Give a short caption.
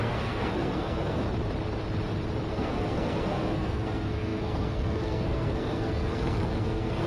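Motorcycle engine running at a steady cruise, heavily overlaid by wind rushing over the microphone.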